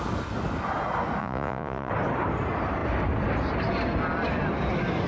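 Jet engines of Blue Angels F/A-18 Super Hornets pulling up vertically in formation, heard as a steady rushing noise with no clear pitch.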